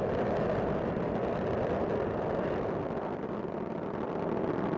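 Steady exhaust noise of the Space Shuttle's solid rocket boosters and main engines during ascent, easing slightly a little past halfway.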